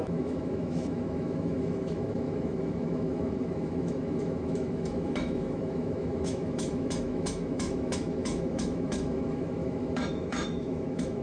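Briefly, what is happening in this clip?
Blacksmith's hammer striking steel on an anvil: a few scattered blows.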